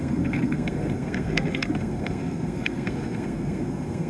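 Steady low rumble of a car's engine and tyres heard from inside the cabin while driving, with a few faint, irregular light clicks.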